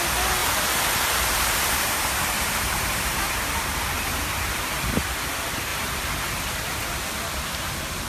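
Steady outdoor background noise with a low rumble, and people's voices, one short voice right at the start. A single short tap about four and a half seconds in.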